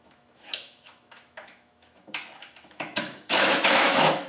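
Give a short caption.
DeWalt cordless impact driver backing off screws in short bursts.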